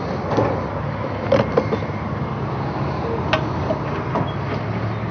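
A few light clicks and knocks scattered over a low, steady hum.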